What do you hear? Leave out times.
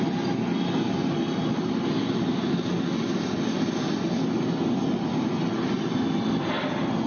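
Handheld gas blowtorch flame burning with a loud, steady rushing noise as it singes the skin of a plucked chicken.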